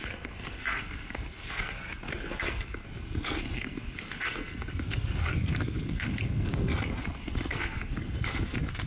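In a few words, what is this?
ice skates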